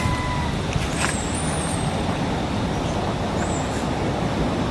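Steady outdoor background rumble with no distinct nearby sound. A faint thin whistle sounds at the start, and a few faint high chirps come about one and a half seconds in and again near four seconds.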